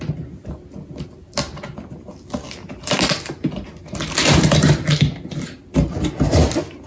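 Cardboard kit box being opened by hand: sticker seals peeled off and the lid lifted, giving scattered rustles, scrapes and clicks, with the loudest cardboard scuffs and knocks about five and almost six and a half seconds in.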